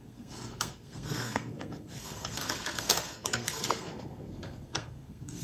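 Paintbrush mixing paint on a plastic palette: faint scraping and dabbing with a few light clicks of the brush against the palette.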